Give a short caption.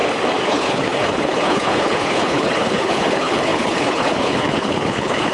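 Stainless-steel Budd-Mafersa passenger car running along the track, heard from an open window: a steady rush of wheel, rail and wind noise with a thin, steady high whine above it.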